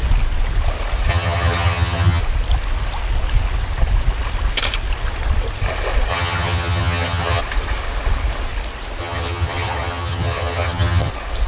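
Low, uneven rumble with faint water sloshing as elephants wade in a shallow river. A single sharp click comes about four and a half seconds in. About eight and a half seconds in, a small bird repeats a short rising chirp about nine times, some three a second.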